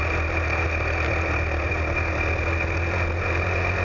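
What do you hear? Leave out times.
Florida Spec Modified (slingshot) race car engine running hard, heard from inside the cockpit.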